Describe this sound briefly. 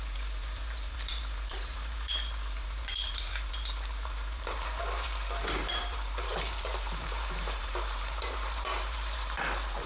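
Garlic cloves frying in olive oil in a nonstick wok.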